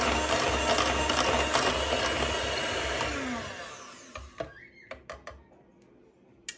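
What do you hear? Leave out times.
A small electric kitchen appliance motor runs in two spells.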